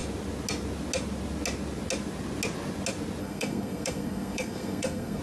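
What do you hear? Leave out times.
One-day mechanical cuckoo clock ticking steadily, an even tick-tock of its pendulum movement.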